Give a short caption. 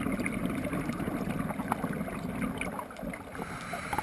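Scuba diver's regulator heard underwater.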